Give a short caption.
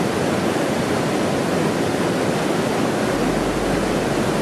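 Steady rush of a large waterfall and river rapids in monsoon flood, with no pitched sound in it; the tone of the rushing water shifts several times.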